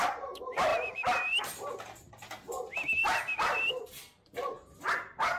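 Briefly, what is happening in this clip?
Belgian Malinois puppies barking and yipping.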